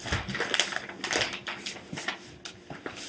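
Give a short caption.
A large dog moving about and rolling on a rug, making irregular bursts of rustling and clinking with short quiet gaps, over a faint steady hum.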